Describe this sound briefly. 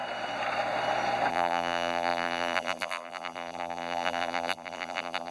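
John Deere 17ZTS mini excavator running and tracking, its engine working under load, with its travel alarm sounding a steady series of short beeps.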